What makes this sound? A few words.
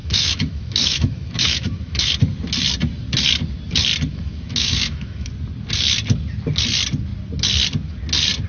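ratchet wrench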